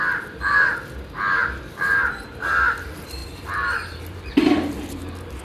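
A crow cawing repeatedly, about six harsh caws a little over half a second apart, stopping about two-thirds of the way in. A single short sharp sound follows near the end.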